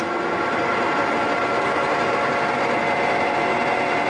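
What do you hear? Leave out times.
Colchester Student gap-bed lathe running: a steady mechanical hum with a whine of several steady tones.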